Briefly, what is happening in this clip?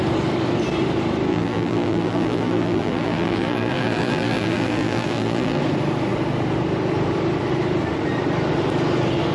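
Motorbike engine running steadily while riding through city traffic, with other motorbikes and cars around.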